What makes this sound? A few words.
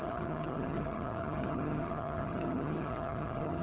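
bicycle riding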